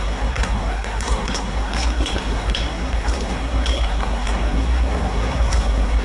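Close-miked chewing of a mouthful of spaghetti, with scattered sharp mouth clicks over a steady low hum.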